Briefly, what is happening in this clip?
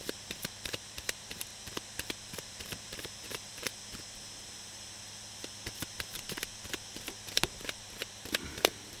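A deck of oracle cards being shuffled by hand: a run of soft, irregular clicks and taps.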